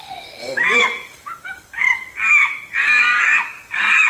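A woman's voice imitating monkey chatter: a run of about five high, squeaky calls in quick succession from about a second in, the last one drawn out longest.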